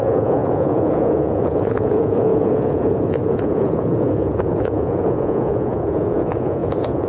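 Bicycle rolling along a paved street: a steady rush of tyre and wind noise, with a dozen or so scattered light clicks and rattles from the bike.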